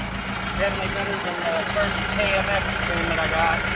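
Mahindra Roxor's four-cylinder turbo-diesel idling steadily through a three-inch exhaust pipe, with quiet talk over it.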